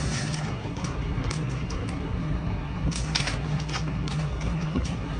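A person biting into and chewing a Snickers Pecan candy bar, with scattered short crunching clicks, over a steady low hum.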